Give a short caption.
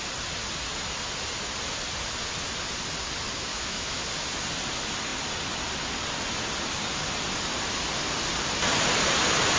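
Mountain stream rushing over mossy boulders in small cascades, a steady rush of water.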